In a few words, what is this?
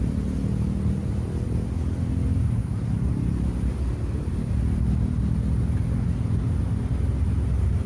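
engine rumble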